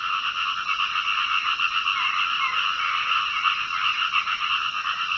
Zhonggua Rd., Puli Township, Nantou County - Frogs chirping
Frogs chirping, Early morning
Zoom H2n MS+XY